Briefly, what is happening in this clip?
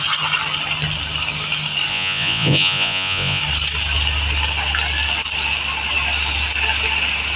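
Hot oil sizzling and bubbling steadily in an aluminium kadai as dough sticks deep-fry.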